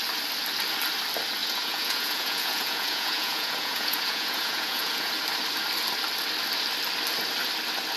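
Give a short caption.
Flour-and-egg-battered lumek fish (Bombay duck) deep-frying in a wok of hot oil.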